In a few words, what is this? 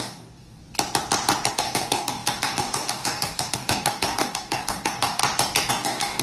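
measuring spoon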